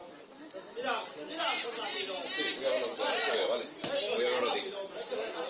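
Several people's voices shouting and calling over one another, loudest in the middle, with one sharp knock about three and a half seconds in.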